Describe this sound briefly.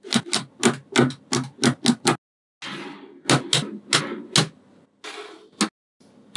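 Small magnetic balls clicking sharply as they snap onto one another and onto a built-up block of balls. The clicks come in quick runs with short pauses between them.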